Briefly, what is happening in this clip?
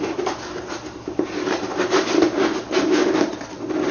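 A thin plastic sheet rustling and crinkling as it is rolled by hand into a cone.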